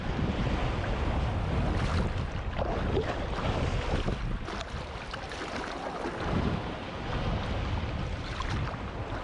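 Ocean swell and surf washing and surging, with wind rumbling on the microphone.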